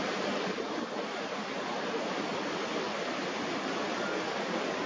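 Niagara Falls: a great volume of water pouring over the brink, a steady, even rush that doesn't change.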